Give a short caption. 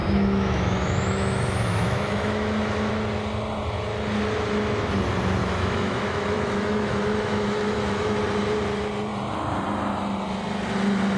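Mack semi-tractor's diesel engine working hard under load as it pulls a weight sled.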